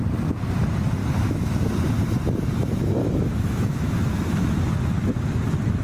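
Wind buffeting the microphone in a steady low rumble, over the wash of sea waves on the shore.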